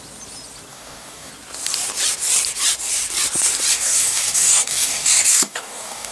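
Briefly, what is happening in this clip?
Match-fishing pole being shipped back hand over hand: a run of scraping, rubbing strokes as the pole sections slide through the hands and over the kit.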